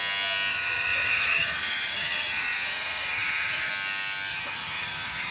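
Philips Series 1000 cordless beard trimmer running: a steady electric buzz of even pitch, with not much noise to it. A couple of soft handling bumps come about two seconds in.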